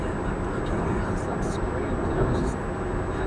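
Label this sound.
car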